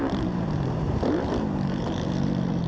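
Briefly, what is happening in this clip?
Motocross bike engine heard on board, revving hard and easing off again and again as the rider accelerates, shifts and brakes around a dirt track.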